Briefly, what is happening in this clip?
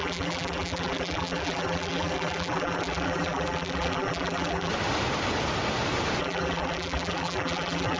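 Aira Force waterfall.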